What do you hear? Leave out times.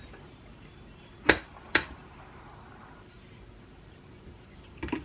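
Metal parts of an old electric motor clacking as they are handled.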